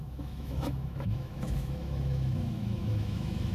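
Low, steady rumble of a vehicle engine that grows louder. There are a couple of short knocks about half a second in.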